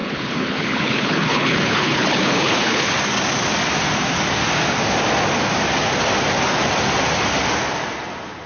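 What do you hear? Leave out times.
Tohoku Shinkansen E5/E6 coupled train passing through a station at over 300 km/h, a steady rushing roar of wind and wheel noise.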